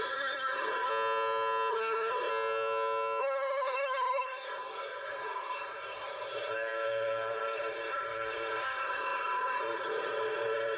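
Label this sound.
siren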